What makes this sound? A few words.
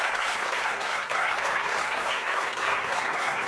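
audience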